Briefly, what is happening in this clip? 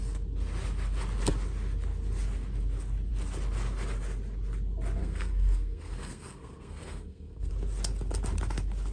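Close-up handling noise: a fabric doll dress rustling and scraping as hands pull it off and onto a plastic fashion doll, with small irregular clicks, over a steady low hum.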